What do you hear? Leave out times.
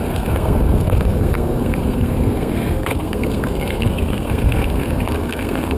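Mountain bike rolling on asphalt: a steady low rumble of tyres and wind on the microphone, with scattered small clicks and rattles from the bike.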